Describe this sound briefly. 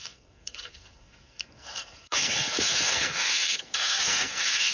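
Snow shovel digging into deep snow, crunching and scraping as the blade cuts in and lifts.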